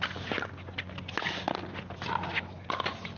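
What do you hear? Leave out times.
Pickleball rally.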